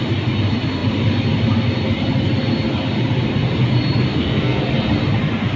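Steady low mechanical rumble of an indoor soft-play area's blowers and machinery, with a faint high whine above it and no change through the stretch.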